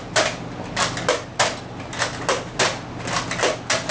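Nerf blaster firing foam darts in quick succession, a sharp snap about three times a second, about a dozen shots.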